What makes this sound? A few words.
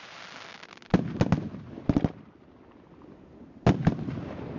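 fireworks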